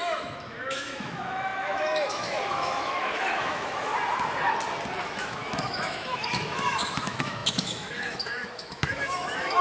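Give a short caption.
Live game sound in a gym: a basketball dribbled on the hardwood floor, with players' and spectators' voices echoing through the hall.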